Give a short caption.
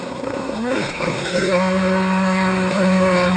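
Two-stroke motard motorcycle accelerating hard through the gears.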